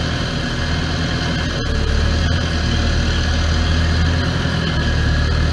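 Deutz-Fahr Agrofarm 410T tractor's diesel engine running steadily as the tractor manoeuvres with its front loader; about one and a half seconds in there is a click and the engine's low note grows stronger.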